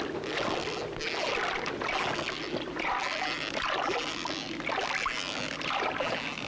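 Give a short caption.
Water splashing and lapping against a small wooden sailboat's hull in irregular surges.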